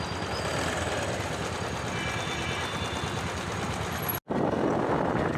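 Motorcycle engine and city traffic noise, heard from the back of a moving motorbike. The sound drops out for an instant about three-quarters of the way through, then comes back louder with wind buffeting the microphone.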